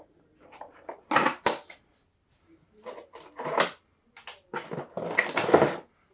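Hands handling a 1:10 scale RC drift car chassis and its cardboard packing tray: an irregular run of short clicks, knocks and cardboard scrapes, a little busier near the end as the tray is shifted on the bench.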